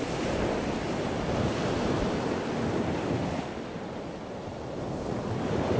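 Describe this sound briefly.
Sea waves breaking and washing against a concrete seawall.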